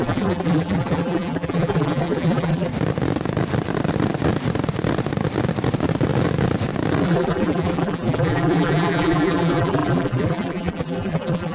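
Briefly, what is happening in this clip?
Fireworks display of aerial shells bursting in a rapid, continuous barrage of bangs.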